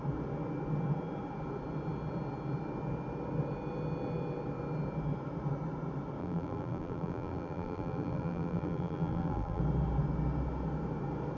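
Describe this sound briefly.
Steady rush of airflow around a glider in flight, with a faint high tone that wavers slowly in pitch.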